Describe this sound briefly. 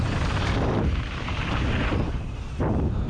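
Mountain bike descending a dirt and rock trail: heavy wind rumble on the microphone over tyre noise.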